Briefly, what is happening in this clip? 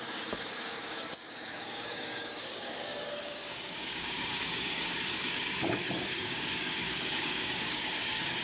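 Sawmill running with a steady hissing noise.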